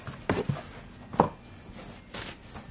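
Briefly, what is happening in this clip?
A cardboard box being opened and handled: three sharp knocks.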